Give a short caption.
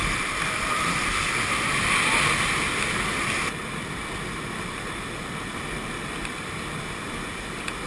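Steady rush of river whitewater around a raft.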